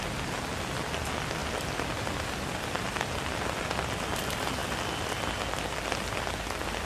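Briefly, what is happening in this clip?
Steady rain falling.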